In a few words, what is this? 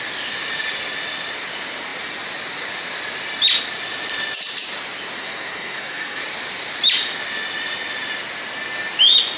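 royal flycatcher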